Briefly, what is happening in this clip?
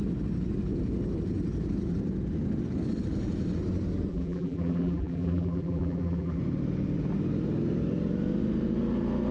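Ducati Panigale V4 SP's V4 engine running at low speed in first gear, heard from on board.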